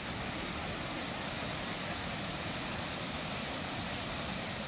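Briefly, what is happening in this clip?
A waterfall and river rapids rushing, a loud, steady noise of falling and churning water.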